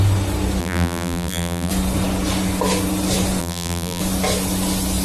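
Wooden spatula stirring mustard and cumin seeds in hot oil on a flat nonstick pan, with scattered small clicks and a light sizzle. A steady low hum runs underneath.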